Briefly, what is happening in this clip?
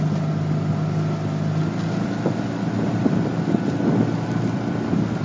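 A coaching launch's motor runs steadily at cruising speed, with wind buffeting the microphone.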